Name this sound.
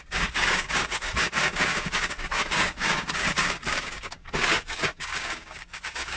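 Lego bricks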